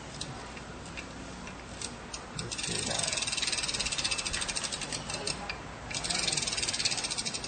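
Bicycle freewheel ratchet clicking rapidly as the wheel spins freely, in two runs that each thin out as the wheel slows.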